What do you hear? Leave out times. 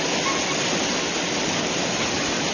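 Steady rush of flowing river water, an even continuous noise without a break.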